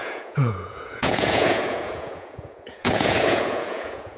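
Two gunshots about two seconds apart, each followed by a long echo fading away. They are shots at an explosive target that has not yet gone off.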